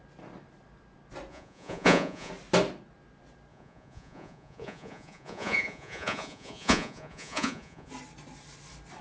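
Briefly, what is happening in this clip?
Sheet-metal rear shield of an LCD TV being handled and lifted off.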